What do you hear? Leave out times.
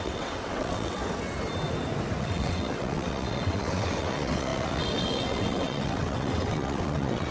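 Busy street traffic heard from a moving motorcycle: a steady rumble of engines, tyres and wind.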